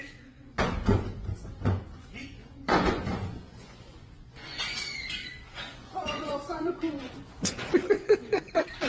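Boxed toy figures are thrown into a trash compactor's metal chamber, landing with knocks about a half, one and a half and two and a half seconds in. The compactor's steel loading door is then shut and its latch rattled. Near the end the compactor's motor starts with a low hum.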